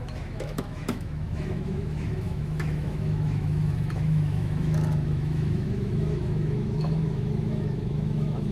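A motor engine running steadily close by, getting louder about three seconds in. A few sharp clinks of a steel ladle against bowls near the start.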